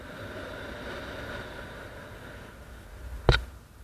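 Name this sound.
wind noise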